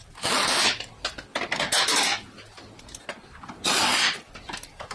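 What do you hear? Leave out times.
Quarter-inch air impact wrench run in about a dozen short bursts, driving in the grille shutter's bolts one after another and only lightly snugging them.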